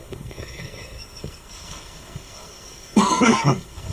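A person coughs once, a short burst about three seconds in, over the low, steady hum of the gondola cabin.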